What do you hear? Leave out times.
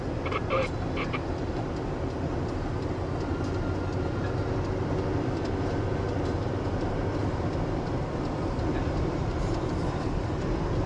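Road noise heard inside a moving car: a steady rumble of tyres and engine.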